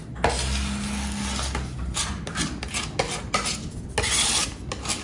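Putty knife spreading and scraping marble-based filler paste over a kitchen cabinet front: one long stroke, then a run of short scrapes.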